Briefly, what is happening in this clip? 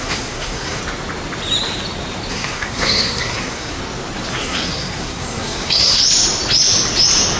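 Birds chirping and calling, with clusters of short high calls over a steady background hiss.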